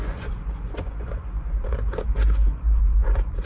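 Scissors snipping through thin cereal-box cardboard, a series of irregular short snips over a low steady hum.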